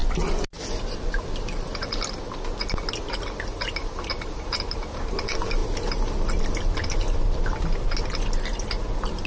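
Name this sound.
ratchet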